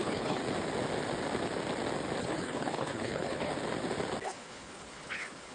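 Heavy rain pouring down steadily, an even rushing noise. It cuts off abruptly about four seconds in, and a quieter, even hiss follows.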